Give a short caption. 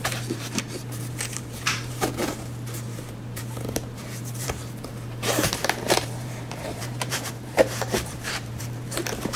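Zipper on a fabric-covered hard-shell carrying case being pulled open in several short rasps, with handling scrapes and clicks.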